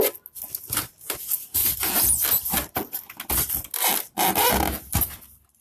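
Polystyrene foam packing insert being pulled out of a top-loading washing machine: irregular scraping and rubbing of foam against the machine's plastic, stopping shortly before the end.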